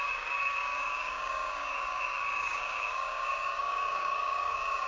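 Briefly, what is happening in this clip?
Radio-controlled scale model excavator working in dirt: its electric drive gives a steady high whine that wavers slightly in pitch as the arm and bucket move, with a few sharp clicks.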